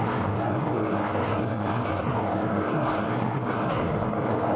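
Steel train wheels running on the rails of a steel truss railway bridge: a loud, steady rumble with faint clacks, heard from an open carriage window.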